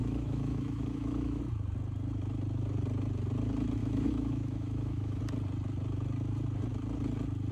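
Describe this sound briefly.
Dual-sport motorcycle engine running under way on a rough dirt trail, its note rising and falling as the throttle is worked.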